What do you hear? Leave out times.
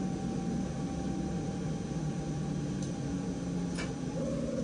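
DDZ double-deck electric train heard from the driver's cab while running.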